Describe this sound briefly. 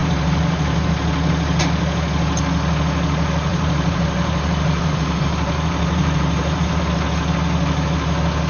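Hitachi Zaxis 210F-5G excavator's diesel engine idling steadily.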